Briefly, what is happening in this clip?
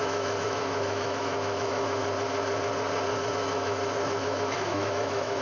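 Milling machine spindle running steadily while drilling holes into a white plastic part.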